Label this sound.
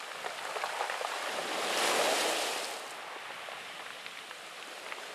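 sea waves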